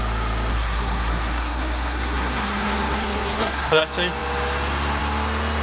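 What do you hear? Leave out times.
Toyota MR2's 3S-GE four-cylinder engine running in third gear, driving a jacked-up rear wheel that spins freely in the air.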